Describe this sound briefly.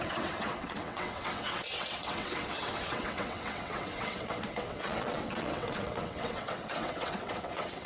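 Workshop machinery running steadily, with a few sharp clanks of steel parts.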